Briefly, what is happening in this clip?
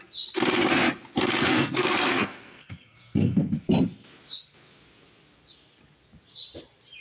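Impact wrench hammering the mower's blade bolt tight.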